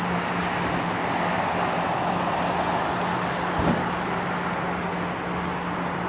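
Road traffic: a steady hiss of cars passing, swelling briefly as one goes by, with wind on the microphone and a steady low hum underneath. A single short thump comes about four seconds in.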